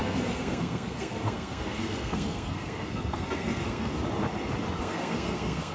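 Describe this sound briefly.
Container freight train wagons rolling past close by: a steady rumble of steel wheels on the rails, with occasional clicks over rail joints.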